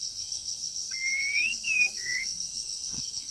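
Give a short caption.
White-rumped shama singing short, varied whistled phrases that sweep up and down.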